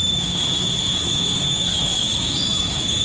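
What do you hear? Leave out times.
Steady high-pitched drone of insects, such as crickets, chirring continuously over low outdoor background noise.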